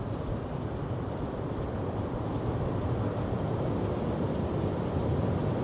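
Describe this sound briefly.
Green Cargo Rc4 electric locomotive coupled to three Rd2 locomotives approaching on the track. It makes a steady rumble of wheels and running gear that grows gradually louder as the locomotives come closer.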